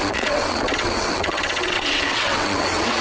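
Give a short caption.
Water running steadily from a tap or shower as a child's hair is washed, with a television announcer's voice barely heard beneath it.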